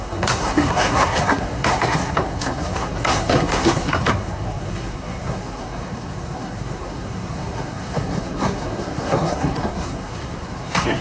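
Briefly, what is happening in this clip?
Pasta in a cream sauce being stirred and tossed with metal tongs in a frying pan: rapid clicks and scrapes of the tongs against the pan over a steady sizzle.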